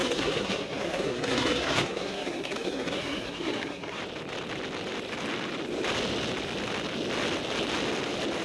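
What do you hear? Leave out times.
Wind rushing over the microphone of a camera moving fast down a ski run, mixed with the hiss and scrape of edges carving groomed snow.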